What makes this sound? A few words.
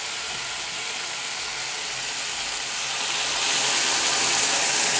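frying food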